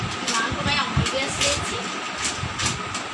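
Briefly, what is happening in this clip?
Plastic-wrapped food packets crinkling in short crackles now and then as they are handled, over a steady background hum with faint voices.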